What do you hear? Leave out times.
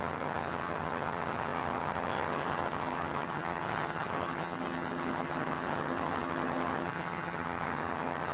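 Steady road traffic noise from busy roads below the bridge.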